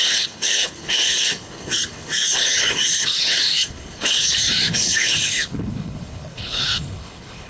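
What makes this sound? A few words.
animal call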